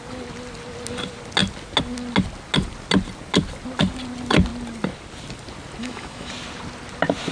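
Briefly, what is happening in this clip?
Small axe chopping and shaping a wooden stick against a log.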